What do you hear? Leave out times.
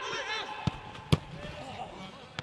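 A player's shout on a football pitch.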